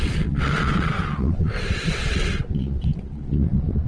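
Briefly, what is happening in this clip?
An angler breathing hard and close to the microphone while playing a hooked trout.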